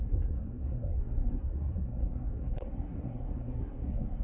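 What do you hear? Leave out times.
Car cabin noise while driving: a steady low rumble of tyres and engine, with a few faint clicks.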